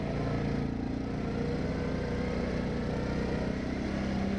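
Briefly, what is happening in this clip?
CFMoto 500A quad's single-cylinder engine, heard close up from the rider, revving up and easing off over and over as the throttle is worked through mud.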